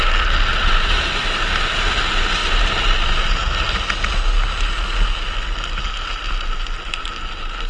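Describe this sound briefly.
Wind rushing over the microphone and the wheels of a downhill speed trike rolling fast on asphalt: a steady rushing noise with a low rumble underneath.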